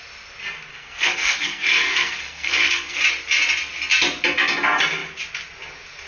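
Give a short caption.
A steel trowel scrapes tile adhesive onto the back of a ceramic wall tile in a run of irregular strokes.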